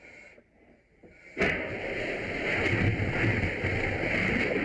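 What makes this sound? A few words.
fire hose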